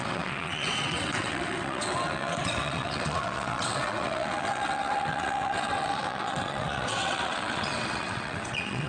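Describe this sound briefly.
Echoing din of a volleyball gym: indistinct voices of players and spectators, with frequent thuds of balls being hit and bouncing on the courts.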